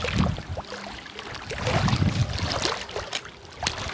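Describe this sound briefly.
Small lake waves lapping and splashing against a concrete wall and stone embankment in uneven surges, with wind buffeting the microphone in low gusts.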